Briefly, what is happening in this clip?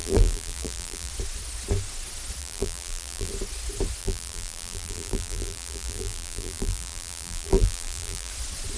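Handling noise from a carried camera.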